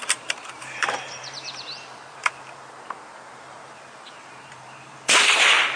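A .25 Hatsan BullBoss PCP air rifle fires a single shot about five seconds in, a sharp crack that trails off over most of a second. The pellet is a cleaning pellet, fired at close to 900 feet per second. A few faint light clicks come before it.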